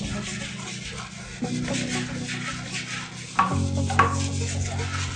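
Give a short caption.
Plastic-bristled toilet brush scrubbing foaming cleaner around a porcelain toilet bowl: a quick, continuous run of rubbing strokes.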